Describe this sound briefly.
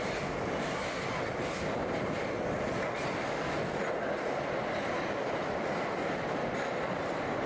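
R-32 subway train running through a tunnel, heard from inside the car: a steady, loud rush and rumble of steel wheels on the rails, with faint clicks as the wheels pass over rail joints.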